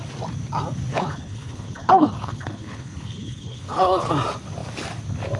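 A person's wild vocal cries. Two sharp cries fall steeply in pitch, one at the start and one about two seconds in, and a longer wavering cry follows about four seconds in.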